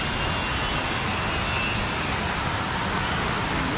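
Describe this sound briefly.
Steady rush of water cascading down the Kuang Si falls.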